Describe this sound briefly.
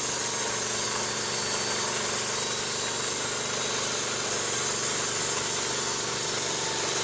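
Homemade tire-wheel band sawmill at work: its small gas engine runs steadily under load while the band blade cuts a board from a cedar log.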